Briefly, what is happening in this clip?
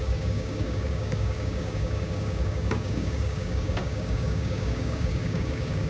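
A steady motor hum over a low rumble.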